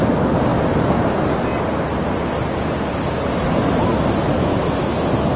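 Ocean surf washing onto a flat sandy beach: a steady rush of small breaking waves that swells a little and eases again.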